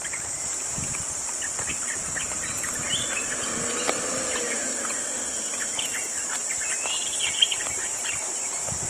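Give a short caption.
Steady high-pitched drone of insects, with scattered short chirps over it and a couple of sharp clicks.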